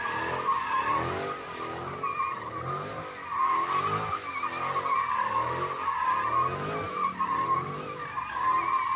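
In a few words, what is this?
car burnout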